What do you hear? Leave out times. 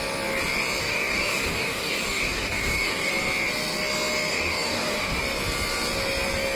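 Corded handheld electric vibration massager buzzing steadily while pressed against a patient's back. Its motor whine swells and eases a little, with a few soft knocks from handling.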